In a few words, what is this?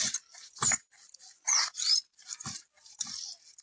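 grinding stone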